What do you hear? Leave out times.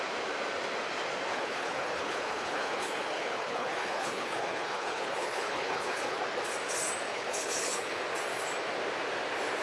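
Freight train cars rolling past at speed.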